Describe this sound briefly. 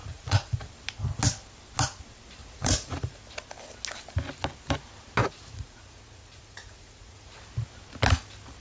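Slime poked, squeezed and stretched by hand, giving a string of sharp, irregular pops and clicks as trapped air bursts. They come in runs, sometimes several in quick succession, with short pauses between.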